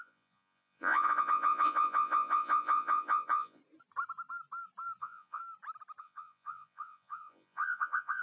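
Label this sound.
zebra dove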